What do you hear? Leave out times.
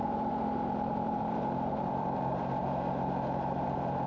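Engine of a tracked side-by-side UTV running steadily under load through snow.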